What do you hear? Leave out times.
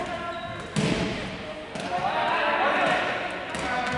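A group of students talking and calling out at once in a sports hall, with scattered short knocks and thumps on the hall floor from feet and the large exercise balls they are dodging.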